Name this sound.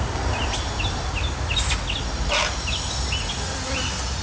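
bird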